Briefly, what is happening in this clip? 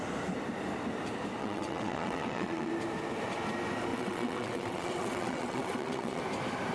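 Utsunomiya Line train running past on the station tracks: a continuous rumble and clatter of wheels on rails.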